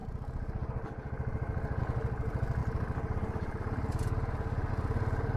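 Royal Enfield Bullet 350's single-cylinder engine running steadily while riding, its exhaust beat an even, fast pulse. A brief hiss comes about four seconds in.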